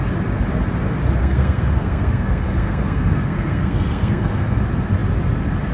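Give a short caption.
Steady outdoor background noise with a low rumble, and no distinct events.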